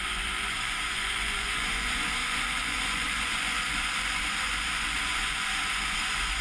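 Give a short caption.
Arctic Cat Crossfire 1000 snowmobile riding along a trail: its two-stroke twin engine runs on, pitch drifting up and down with the throttle, under a steady rush of wind on the helmet camera.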